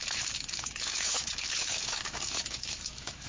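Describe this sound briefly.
Crinkling and crackling of a foil trading-card pack wrapper and a stack of cards handled in gloved hands.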